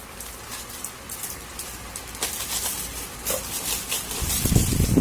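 Clear plastic wrapping of a rolled yoga mat rustling and crinkling as it is handled and pulled open, becoming louder and denser near the end.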